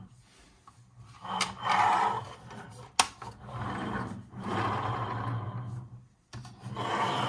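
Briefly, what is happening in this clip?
Hands handling a plastic Bluey toy bus and its figures.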